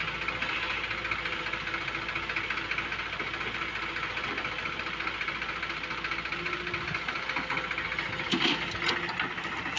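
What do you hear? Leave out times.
Diesel engines of a Hyundai 210 excavator and a farm tractor running steadily. Clusters of sharp knocks and clatters come from the excavator bucket working soil and rocks.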